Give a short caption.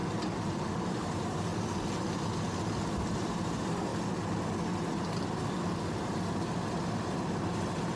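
Butternut squash, okra and onion sizzling steadily in a stainless steel frying pan while being turned with a wooden spatula.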